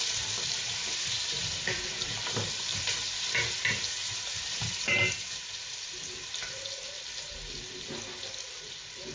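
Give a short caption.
Sliced carrots and chouriço frying in a large stainless stockpot.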